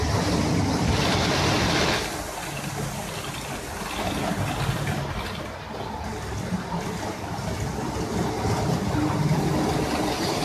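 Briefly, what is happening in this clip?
Model railway train running along the layout track: a steady rolling rattle and hiss of small wheels on rail.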